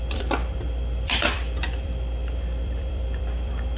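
A handful of light, sharp clicks from small hand tools on a wooden tabletop, as a small precision screwdriver is set down during an eyeglass hinge repair. The clicks fall in the first two seconds, the loudest a little over a second in.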